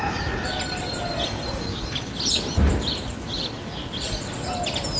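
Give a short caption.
Small birds chirping and calling in the background, a steady scatter of short high chirps.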